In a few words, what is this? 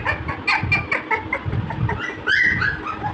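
animal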